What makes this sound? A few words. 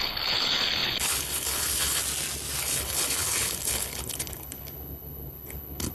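plastic gloves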